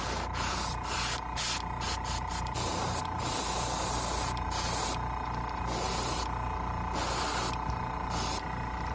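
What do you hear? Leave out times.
Airbrush spraying paint onto a crankbait lure in short and longer bursts of hiss as the trigger is pressed and released.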